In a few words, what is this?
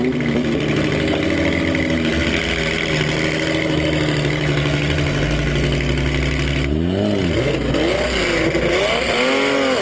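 truck engine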